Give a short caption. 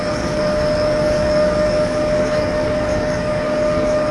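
Electric locomotive moving slowly, its electrical equipment giving a steady humming whine at one fixed pitch.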